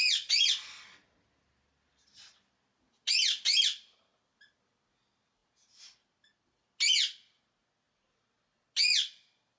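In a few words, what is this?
parrot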